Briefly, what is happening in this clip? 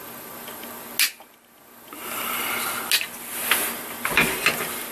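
Sharp clicks and taps as the magnetic levitation device and its stack of magnet discs are handled.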